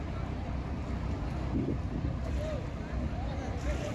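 Boat engine idling with a steady low rumble.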